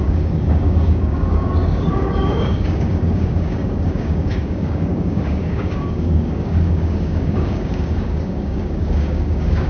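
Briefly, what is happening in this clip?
1947 St. Louis Car Company PCC streetcar running along the track, heard inside the car: a steady low rumble of wheels and running gear, with scattered clicks over the rail joints.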